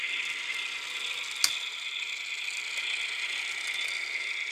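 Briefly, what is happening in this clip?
HO-scale model freight cars rolling past on the track: a steady rattling hiss of small metal wheels on the rails, with scattered clicks as they cross rail joints.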